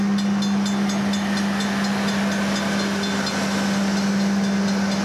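Railroad crossing warning bell ringing in rapid, even strokes over the steady engine drone of a yellow railway maintenance-of-way machine crossing the road.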